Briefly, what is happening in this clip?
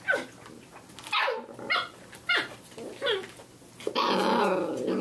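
Six-week-old Samoyed puppies play-fighting: a string of short, high yips and barks.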